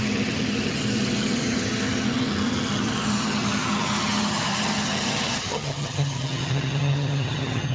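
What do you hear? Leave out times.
Turbocharged pro stock diesel pickup truck under full throttle pulling a weight-transfer sled, its engine running loud and steady with a high turbo whistle that climbs in pitch.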